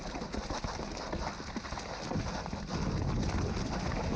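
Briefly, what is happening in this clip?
Mountain bike riding fast down a rough dirt singletrack: tyres rolling over dirt and roots, with the bike clattering in a run of quick knocks and a heavy wind rumble on the microphone.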